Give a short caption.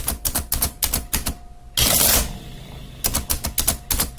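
Olivetti Multisumma 20 electromechanical adding machine running calculations with its covers off. Its mechanism makes rapid runs of sharp clicks broken by loud clacks at irregular intervals.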